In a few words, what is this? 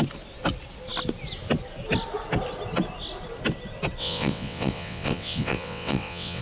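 knocking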